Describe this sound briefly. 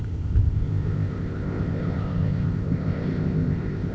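Dirt bike engines idling and being revved, their pitch rising and falling again and again.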